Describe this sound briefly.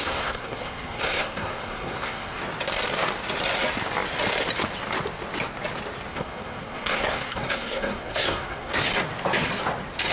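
Hand shovels digging and scraping into coarse sand: an irregular run of short scraping strokes, some in quick clusters.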